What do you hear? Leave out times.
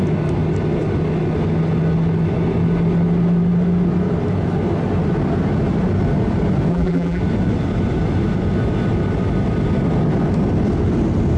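Jet airliner cabin noise heard from a window seat over the wing as the plane taxis: a steady engine rumble and hum.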